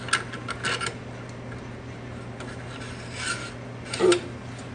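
Steel through-bolts being pushed through a pool pump motor's end bells, scraping and clinking against the metal in a few short bursts as they are fed toward the threads.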